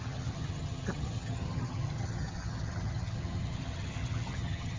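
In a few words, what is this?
fountain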